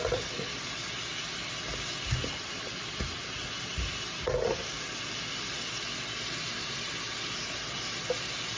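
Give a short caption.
Cubes of seasoned beef sizzling steadily in a hot nonstick frying pan, cooking in a little olive oil and their own juices with no water added. A few brief soft knocks sound over the hiss.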